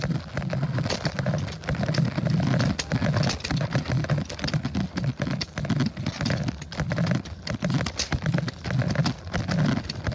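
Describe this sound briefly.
Running footsteps and handling noise from a handheld phone camera, an irregular stream of knocks and thumps.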